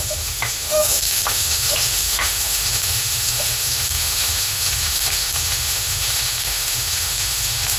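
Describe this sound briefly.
Sliced onions going into hot oil in a nonstick pan and frying with a steady sizzle.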